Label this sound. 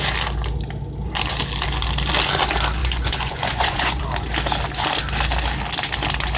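plastic packaging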